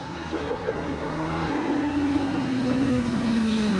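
Racing motorcycle engine running at high revs, getting steadily louder, its pitch falling slowly through the second half.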